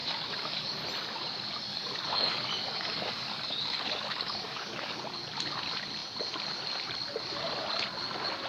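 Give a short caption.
Shallow floodwater sloshing and splashing faintly, with small irregular splashes and a steady high-pitched whine in the background.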